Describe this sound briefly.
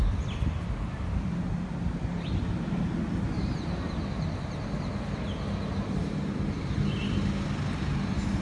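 Road traffic: a steady low engine hum with a faint wash of passing vehicles.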